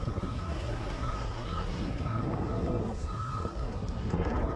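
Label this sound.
reversing beeper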